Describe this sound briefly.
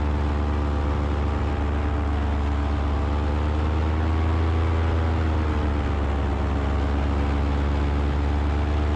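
Paramotor engine and propeller running steadily in flight, heard close up from the pilot's harness.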